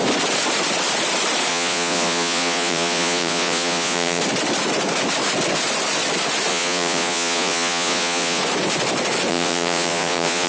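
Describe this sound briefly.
Firecrackers packed inside a burning Ravana effigy going off in a dense, continuous rapid crackle of bangs.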